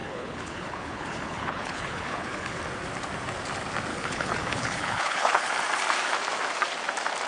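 Outdoor street noise with a low rumble that cuts off abruptly about four and a half seconds in, then a crackly hiss with small clicks and crunches from footsteps on a dirt and gravel roadbed.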